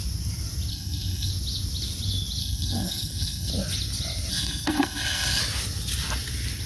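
Outdoor ambience with a steady low rumble of wind on the microphone and faint high chirping. About four and a half seconds in comes a sharp click, with a smaller one just after: a snail shell dropped into a plastic bucket.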